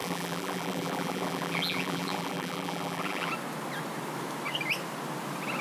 Rainbow Lorikeets, North Fremantle WA, Australia - Rainbow Lorikeets and Other Birds - typical suburban soundscape for the area.
Captured this on lunch break. These sounds are very familiar to locals.
The local population of rainbow lorikeets came from a local university that had a selection in captivity, but they escaped. That small nucleus of birds bred and bred and now they are very common, and a huge pest to orchards and farms. They are, however, objectively stunning.
This tree had several species of birds in it, but I couldn't keep my eyes off a pair of rainbow lorikeets, sitting atop the tree.
Recorded with a Zoom h2n, with a zoom wind jammer fitted. I stuck it on a selfie stick and held it up to get closer to the birds. ATH-MX40 headphones. XY Mode (I'm experimenting with XY mode, rather than MS at the moment)